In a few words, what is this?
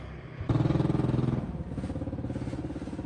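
engine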